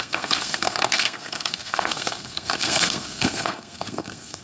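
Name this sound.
paper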